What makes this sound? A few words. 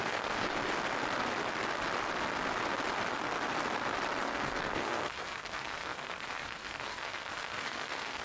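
rain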